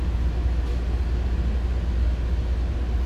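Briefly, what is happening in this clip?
Inside a moving passenger train car: the steady low rumble of the train running along the track, with a few faint ticks.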